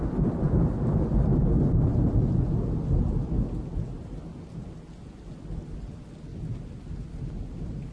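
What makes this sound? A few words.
thunder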